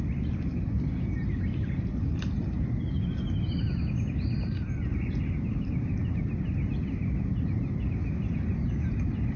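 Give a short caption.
Outdoor background: a steady low noise, a faint steady high hum, and small birds giving short high chirps scattered throughout.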